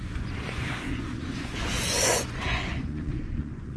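Wind buffeting the microphone, a steady low rumble, with a brief rustling noise about two seconds in.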